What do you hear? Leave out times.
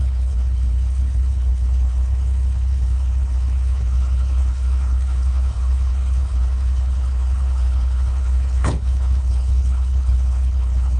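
2001 Dodge Viper GTS ACR's 8.0-litre V10 idling steadily, with a deep, even rumble.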